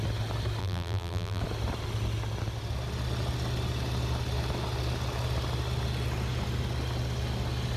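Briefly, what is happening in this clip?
Biplane's piston engine running steadily in flight, a constant low drone, with wind rushing over the open cockpit.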